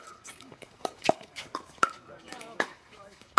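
Pickleball rally: paddles striking a hollow plastic ball, sharp pocks about every three-quarters of a second, each with a brief ringing tone, and fainter knocks in between.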